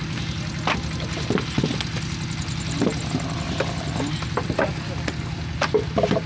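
Irregular knocks and thuds of mud bricks being moulded by hand, with lumps of wet clay slapped into a wooden mould and the mould knocked on sandy ground. A steady low machine hum runs underneath.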